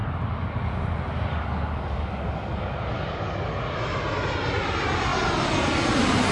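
Airplane engine noise growing steadily louder as the aircraft approaches.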